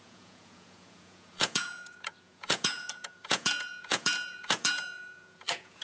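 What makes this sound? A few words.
rifle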